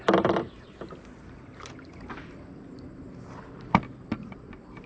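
Handling knocks in a canoe over a faint background of water. There is a short louder sound just after the start, and a sharp knock about four seconds in, the loudest, followed by a smaller one.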